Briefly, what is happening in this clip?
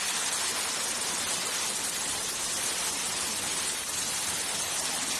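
Heavy rain and hail falling steadily in a severe storm: a dense, even hiss.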